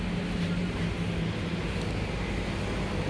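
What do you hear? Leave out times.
Road traffic around a car park: a steady rumble of cars idling and passing, with a faint engine hum that comes and goes.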